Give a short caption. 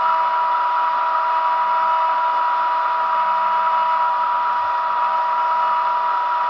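ESU LokSound 5 sound decoder in an H0 model of an ÖBB 4020 electric S-Bahn train, playing the train's start-up sound through the model's small loudspeaker.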